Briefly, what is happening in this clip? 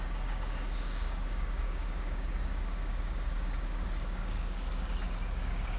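Heavy truck engine running steadily at idle, a continuous low rumble.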